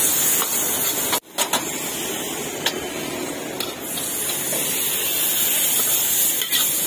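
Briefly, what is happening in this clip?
Food sizzling in a hot pan, a steady hiss, with metal utensils clinking and scraping as it is stirred.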